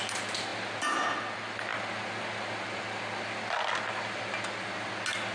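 Sharp metallic clacks and knocks, about five of them a second or two apart, as a hand-held valve keeper removal tool is driven down onto the valve spring retainers of a BMW 520d cylinder head to free the valve keepers. The loudest knock comes about half a second in.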